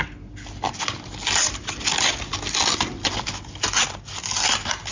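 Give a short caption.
Plastic blister pack being opened: its paper backing peeled and torn away, with the pack crinkling.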